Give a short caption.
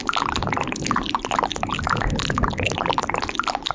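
Close-miked wet mouth sounds, layered over one another: a dense, continuous stream of sharp clicks and smacks.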